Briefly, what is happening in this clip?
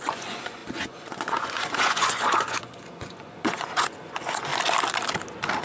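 Foil trading-card packs crinkling and rustling as they are pulled by hand from a cardboard box and stacked, with irregular clicks and scrapes of cardboard.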